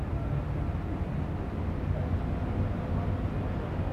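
Engines of the container ship CMA CGM Topaz running as it passes, a steady low rumble.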